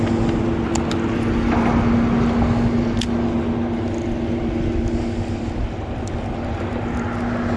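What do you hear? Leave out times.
Boat motor humming steadily over a low rumble.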